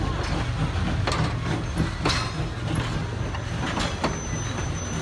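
Passenger railroad coaches rolling past on jointed track: a steady low rumble of wheels on rail, broken by irregular sharp clacks as the wheels cross rail joints. A faint thin high tone joins a little past three seconds in.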